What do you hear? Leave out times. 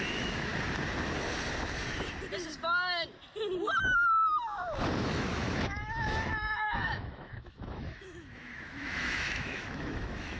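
Low steady machine hum of the Slingshot reverse-bungee ride while the capsule waits.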